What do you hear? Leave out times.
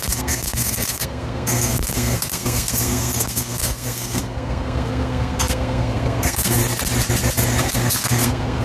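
Electric arc welding on thin steel body panel: the weld arc crackles and sputters in short runs with brief pauses, as the rusted lower body of a 1962 Willys station wagon is stitch-welded to a patch panel.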